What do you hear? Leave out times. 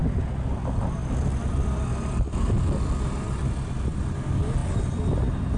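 Motorcycle riding at speed: a steady engine hum under a loud, even rush of wind over the microphone.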